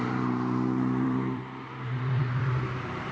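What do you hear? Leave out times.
Sports cars driving hard past on a race track one after another, engines revving up and down through the gears.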